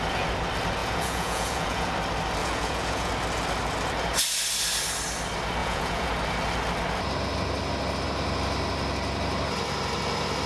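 Heavy diesel engines of idling emergency vehicles, a steady low rumble, with a sharp hiss of released air about halfway through. The rumble changes character about three-quarters of the way through.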